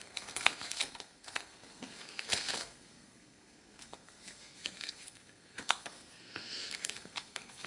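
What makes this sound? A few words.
sticker sheets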